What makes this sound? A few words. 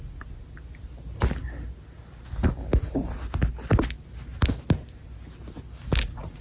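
cat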